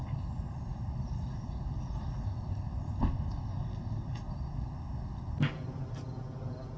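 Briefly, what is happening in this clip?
Outdoor ambience dominated by a steady low rumble.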